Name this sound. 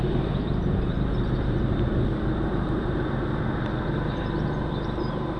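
background rumble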